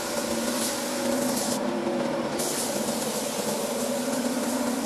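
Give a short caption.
Gravity-feed air spray gun hissing steadily as it sprays paint onto a car's bodywork, over a steady low machine hum.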